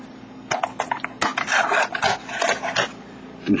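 Paper rustling as an instruction sheet is pulled out of an aluminium carrying case, with several sharp taps and knocks against the case along the way.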